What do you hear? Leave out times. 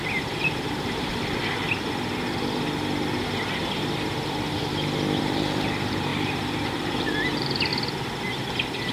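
Wild outdoor ambience: many small birds chirping in short, quick rising notes, with a few repeated higher calls, over a steady low hum.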